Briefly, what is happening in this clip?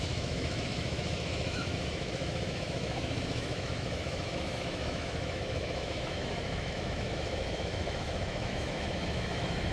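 Freight train rolling past over a level crossing: a steady rumble of wheels on rail.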